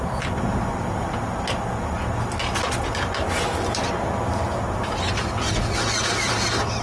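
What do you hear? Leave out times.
Handling noises: a scatter of sharp clicks and rubbing.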